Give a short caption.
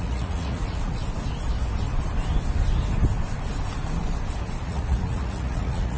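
Ballpoint pen writing on paper, faint scratching strokes over a steady low background rumble.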